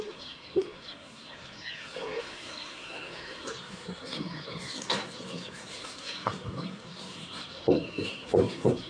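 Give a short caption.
A handful of separate sharp knocks and clatters of food preparation.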